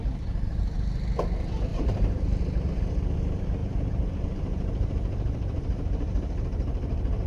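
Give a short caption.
Tractor diesel engine running steadily at a constant speed while driving a water pump, a low, even engine note.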